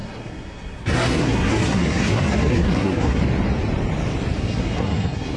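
A massive explosion's blast reaching a phone's microphone about half a second in: a sudden, overloading boom that runs on as a loud, sustained rumble and rush of noise.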